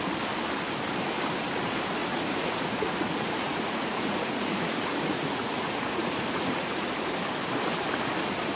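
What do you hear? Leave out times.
River water flowing in a steady, even rush.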